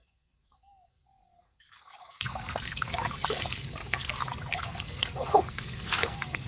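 Water splashing and pouring out of a mesh fish trap as it is lifted from a shallow marsh pool, starting suddenly a little over two seconds in, with crackly splashes and plinking drops.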